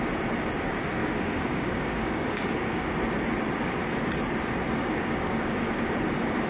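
Air-horn solenoid valve switched on and off on 110 volts, its plunger clicking faintly about four times: a sign that the valve works properly again. A steady loud machinery noise runs underneath.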